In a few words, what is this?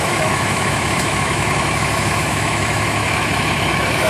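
fire truck engine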